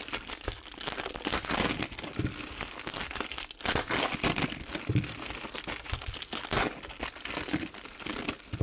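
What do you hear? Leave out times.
Silver foil wrappers of Topps Chrome trading-card packs crinkling and crackling as they are handled and torn open by hand, a steady run of irregular crackles.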